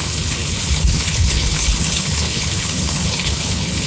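Omelette frying in a pan: a steady sizzle with faint crackles, and a soft low bump about a second in.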